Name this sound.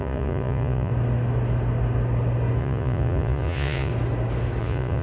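tugboat engine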